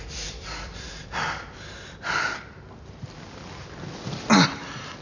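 A man breathing hard in short, ragged breaths, then a loud gasp about four and a half seconds in, as he comes out of a nightmare.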